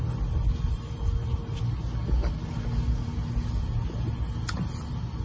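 A man sipping and swallowing beer from a glass, faint over a steady low rumble, with a single click about four and a half seconds in.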